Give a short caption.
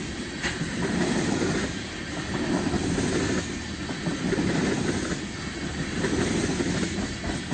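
Railroad tank cars of a freight train rolling past at close range.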